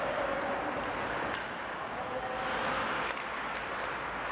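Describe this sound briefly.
Live ice hockey play on the rink: a steady rush of skates on the ice and arena noise.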